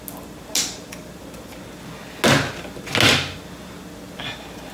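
Crab leg shell being cut and cracked open with kitchen scissors: three sharp cracks, the last the loudest.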